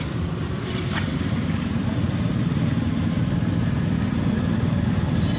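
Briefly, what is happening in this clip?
A steady low outdoor rumble, with a few faint clicks.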